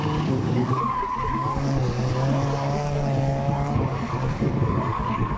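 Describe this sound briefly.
Rally car's engine running hard, its revs rising and falling with gear changes, while the tyres skid as the car slides.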